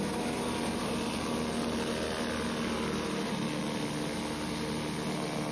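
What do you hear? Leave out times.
Pressure washer spraying greasy, hydroxide-treated concrete: a high-pressure water jet hisses with the machine's engine-driven pump running steadily beneath.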